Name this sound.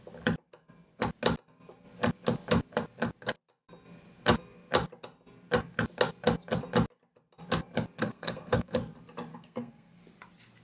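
leather cutting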